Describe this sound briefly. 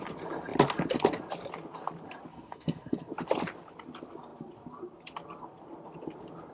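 HAOQI Cheetah fat-tyre e-bike riding over a dirt trail: irregular crunching and clicking from the tyres and the rattling bike.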